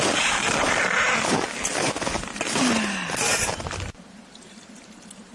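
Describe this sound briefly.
Crunching footsteps and scraping in deep snow with clothing rustle as a person walks and crouches.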